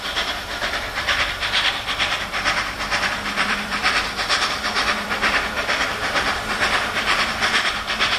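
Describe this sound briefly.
Ol49 class steam locomotive working hard as it pulls a train away from a stop: a rapid, even beat of exhaust chuffs over rumbling wheels. The beats grow louder as it draws closer.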